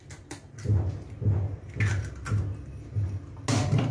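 Kitchen handling sounds as an egg goes into a glass bowl of semolina: light knocks and rustles, then a sharper clatter near the end as a small ceramic dish is picked up off the granite counter. A faint low throb repeats about twice a second underneath.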